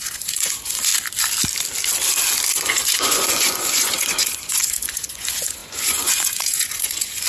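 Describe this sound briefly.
Dry birch bark being torn into strips and crumpled by hand: a run of irregular papery rips and crackles.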